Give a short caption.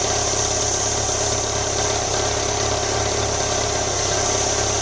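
BMW motorcycle engine idling steadily.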